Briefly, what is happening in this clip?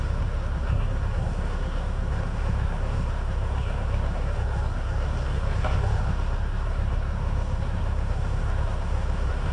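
Compact tractor's engine running while its front loader lifts and carries a log.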